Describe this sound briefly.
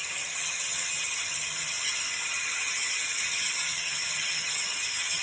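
Corded angle grinder cutting into a steel truck crossmember to notch it for oil-pan clearance. It runs steadily.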